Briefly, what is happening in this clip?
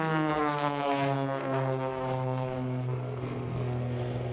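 Piston engine and propeller of a 1956 de Havilland Super Chipmunk aerobatic plane, its custom-built 350-horsepower engine running hard through aerobatic manoeuvres.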